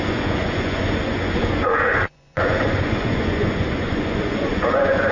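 Brief, indistinct snatches of a launch-control announcer's voice over a radio or loudspeaker link, heard over a steady rushing background noise. The sound drops out completely for a moment about two seconds in.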